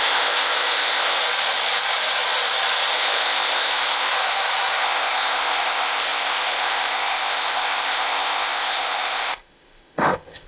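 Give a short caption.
Drill press spinning an abrasive sanding drum, with a small metal part held against it: a steady hiss of grinding with a motor whine underneath.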